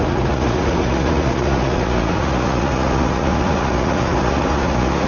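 Steady mechanical hum: several constant low tones over an even noise, with no change in level.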